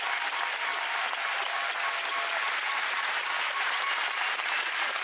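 Large crowd of spectators applauding steadily.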